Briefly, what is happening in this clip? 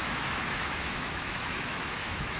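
A car driving through a flooded street, its tyres pushing through the floodwater with a steady rushing and sloshing over the low rumble of the car.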